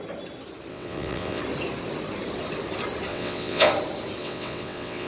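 Steady background noise with one sharp knock about three and a half seconds in, from a steel scaffold tube being handled at its clamp coupler.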